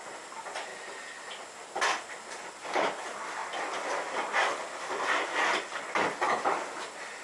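Cardboard boxes being opened by hand: two sharp knocks, then a few seconds of rustling and scraping of packaging, with two more knocks near the end.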